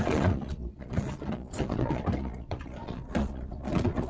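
Irregular light clicks, taps and rattles of small hard objects being handled and moved about, as someone rummages through a collection of plastic action figures.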